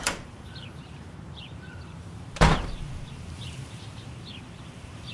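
A glass-paneled French door's handle and latch clicking as the door is opened, then a loud thump about two and a half seconds in. Faint short bird chirps sound over a low outdoor rumble.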